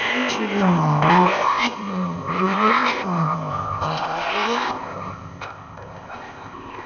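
Drift car engine revving up and down about once a second over tyre squeal as it slides through a corner; about five seconds in the tyre noise fades and the engine settles quieter and steadier.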